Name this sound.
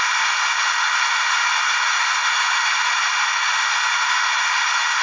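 shop vacuum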